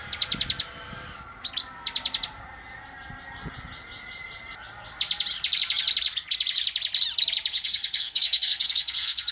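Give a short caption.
Bar-winged prinia (ciblek) singing.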